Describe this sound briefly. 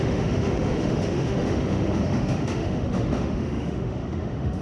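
R142 subway train pulling out of an elevated station, its electric motors giving a whine that slowly rises in pitch as it accelerates, over the rumble and clack of the wheels on the track.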